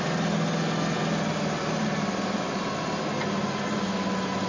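Mercedes-Benz 208 D van's diesel engine running steadily, heard from inside the cab.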